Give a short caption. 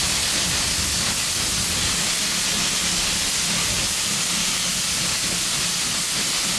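Rebuilt Bulleid West Country class steam locomotive 34046 Braunton letting off steam.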